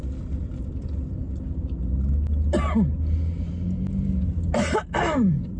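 A woman coughing twice, once about three seconds in and again, louder, about five seconds in, over the steady low hum of the car.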